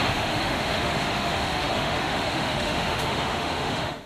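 Motorcycle exhaust silencer shooting a long jet of flame: a steady rushing noise that cuts off suddenly at the end.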